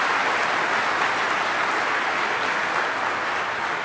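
Audience applauding: steady clapping from a large crowd.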